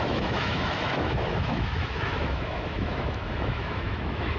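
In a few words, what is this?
jet airliner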